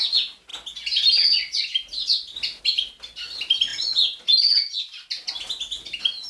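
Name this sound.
canary chick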